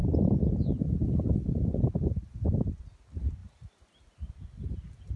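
Wind buffeting the microphone: a low rumble that stops about two and a half seconds in, then returns in a few short gusts.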